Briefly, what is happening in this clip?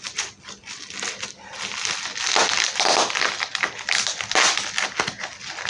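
Packing material crinkling and rustling in irregular bursts as a parcel is unwrapped by hand.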